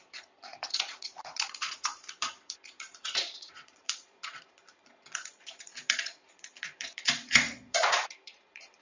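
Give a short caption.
Scissors cutting through a thin aluminium drink can: irregular bursts of sharp metallic snipping and crinkling of the sheet metal, with short pauses between runs of cuts.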